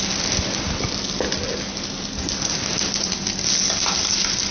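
Pancake batter sizzling in butter in a hot electric frying pan: a steady hiss with many small crackles, which get busier about three and a half seconds in.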